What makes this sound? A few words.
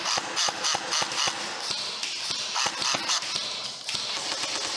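airsoft gun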